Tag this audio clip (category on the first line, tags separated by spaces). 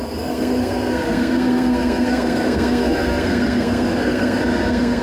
Sound effects > Vehicles
city public-transport tram